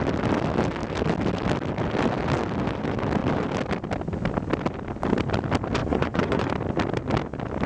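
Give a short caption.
Strong wind buffeting the microphone, a loud constant rush broken by many quick crackles, over storm surf breaking on the beach.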